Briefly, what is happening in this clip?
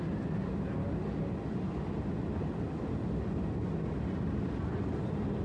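Steady low hum of a New York City subway E train standing at an underground station platform, even in level with no strikes or changes.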